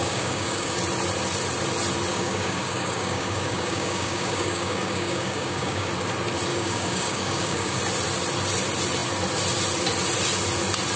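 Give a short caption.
Chopped vegetables and leafy greens sizzling in oil in a nonstick pan while a wooden spatula stirs them, scraping the pan.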